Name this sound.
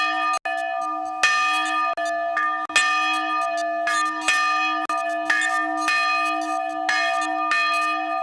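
church bell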